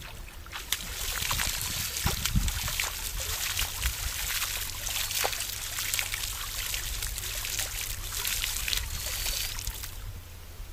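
Pond water splashing and sloshing where a rope is hauled through the shallows, a dense run of splashes from about half a second in until near the end.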